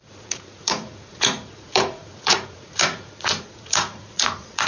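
Homemade purple glue slime being pressed and poked with the fingers, making sharp popping clicks about twice a second, evenly spaced, as trapped air bursts: the 'click test' of how clicky the slime is.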